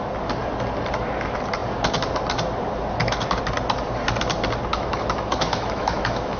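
Typing on a computer keyboard: irregular runs of quick key clicks with short pauses between them, thickest from about one and a half seconds in to near the end.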